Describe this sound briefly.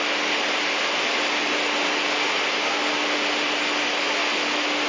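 Beam saw running: a steady, loud machine noise with a constant low hum.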